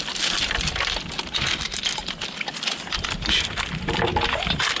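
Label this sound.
footsteps on pebbles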